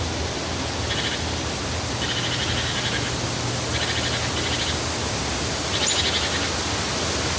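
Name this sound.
ambience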